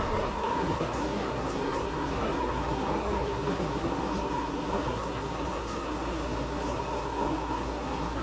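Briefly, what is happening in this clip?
Tobu 10000 series electric train running between stations, heard from inside the car above the main controller: a steady running rumble with two steady humming tones and the air conditioning running.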